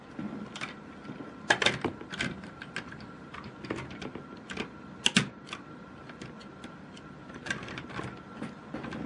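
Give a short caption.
Plastic Lego parts clicking and tapping as the model truck and car transporter trailer are handled on a studded baseplate: scattered light clicks.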